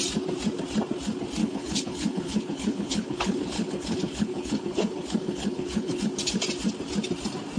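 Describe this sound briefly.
Forging power hammer striking a red-hot steel ring on the anvil again and again in a rapid, steady series of blows.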